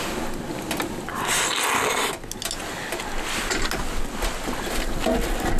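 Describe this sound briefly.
Someone eating from a bowl with chopsticks: scattered clicks of the chopsticks against the bowl, with a short breathy rush.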